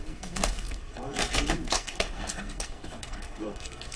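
Indistinct talking with clicks and rustles of trading cards and their cardboard pack being handled and slid open.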